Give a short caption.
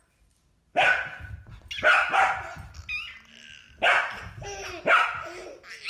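A Labradoodle barking in quick clusters of short, sharp barks while playing, with babies laughing and squealing in between.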